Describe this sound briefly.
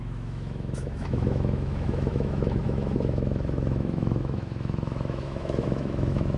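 Small sailboat's engine running steadily under way at motoring speed, a low even drone.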